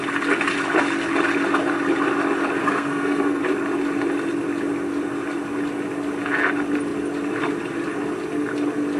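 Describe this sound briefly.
German Shepherds wading and splashing through shallow lake water, under a steady motor hum.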